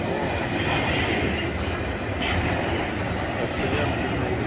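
Union Pacific double-stack container train of loaded well cars passing close by, a steady rumble of steel wheels on rail.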